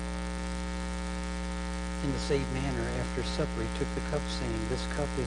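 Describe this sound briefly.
Loud, steady electrical mains hum through the sound system, with faint soft notes shifting underneath.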